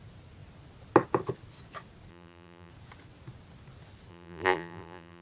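Small cardboard jewellery boxes being handled and set down on a wooden desk: a quick cluster of light taps about a second in, one more tap shortly after, and a short rub of cardboard near the end.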